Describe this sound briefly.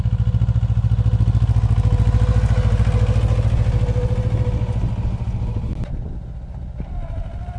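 Mahindra Jivo 245 DI tractor's two-cylinder diesel engine chugging under load as it pulls a reversible plough through soil.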